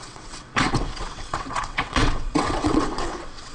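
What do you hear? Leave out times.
Small cardboard parts box being opened and rummaged through by hand.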